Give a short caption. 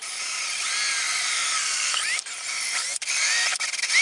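Cordless drill boring a hole into a carbon fibre part. It runs in several short trigger pulls with brief stops between, and the motor whine rises each time it spins up.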